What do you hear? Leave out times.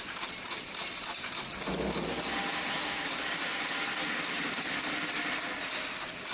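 Candle wick cutting machine running, its cutting and tabbing mechanism clicking rapidly and evenly.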